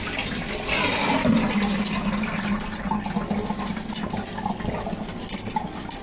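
Soaking water poured from soaked sorghum into a perforated metal strainer, splashing and draining through the holes. There is a single knock about one and a half seconds in, and scattered light clicks near the end as the wet grains settle.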